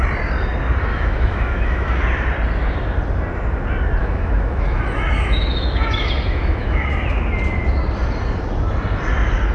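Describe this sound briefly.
Harsh, raspy bird calls repeated over and over throughout, over a steady low background rumble.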